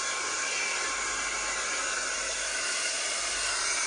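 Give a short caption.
Handheld hair dryer running with a steady blowing whir, swelling louder and easing off at times as it is moved around over a wet kitten's fur.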